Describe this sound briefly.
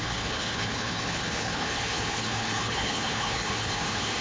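Boeing 777-300ER's GE90-115B turbofan running steadily: an even jet whine with a high steady tone over a low hum.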